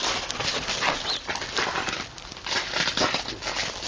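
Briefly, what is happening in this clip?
Irregular crackling and rustling with quick knocks, picked up by a GoPro worn by a husky as the dog moves about.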